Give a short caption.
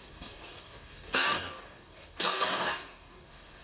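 Stainless steel dog bowls and wire cage doors clattering as the bowls are handled and set into the cages.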